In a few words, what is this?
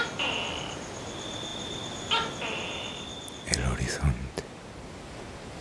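insect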